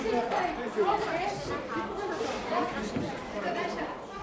game where little rings had to be thrown on glass bottles, no one succeeded...